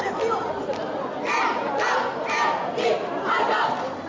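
Marching drill squad shouting in unison, with loud rhythmic shouts about twice a second in the second half, over the chatter of a watching crowd.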